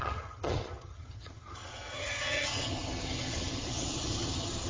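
Table saw fitted with a dado head, starting up about two seconds in and running steadily while cutting the 1/4-inch grooves for the drawer's plywood bottom in a drawer side. A sharp knock comes just before the saw starts.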